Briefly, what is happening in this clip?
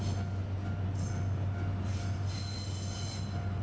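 A JR Kyushu DF200-7000 diesel-electric locomotive hauling the Seven Stars in Kyushu train passes slowly, its engine drone growing louder as it comes by.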